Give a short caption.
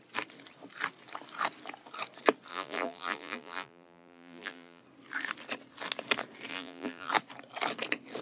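Close-miked eating sounds of a person biting and chewing giant prawns, a dense run of crisp clicks and crackles.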